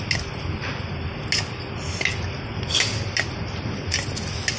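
About eight small, sharp clicks at irregular intervals over a low steady hum.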